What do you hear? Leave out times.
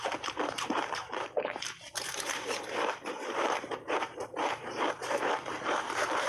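Close-up crunching and chewing of shaved ice coated in milk powder, a dense, rapid crackling crunch that goes on without a break.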